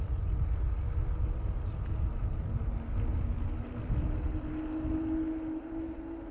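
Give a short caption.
Wind buffeting an action camera's microphone on a moving mountain bike, with the bike rolling on pavement.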